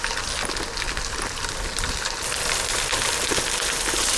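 Gravel-bike tyres rolling over a gravel towpath: a steady crackle of many small ticks of grit under the tyres, over a low rumble of wind on the microphone.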